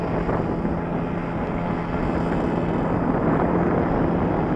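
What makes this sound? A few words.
model aircraft engine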